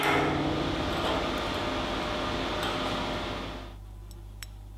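A machine's cooling fan starting up with a sudden loud rush of air for about four seconds, then dropping to a steady low hum.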